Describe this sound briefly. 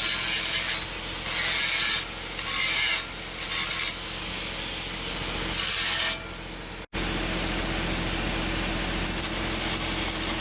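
Stick (SMAW) arc welding on a steel pipe joint: the arc crackles and hisses over a steady low hum.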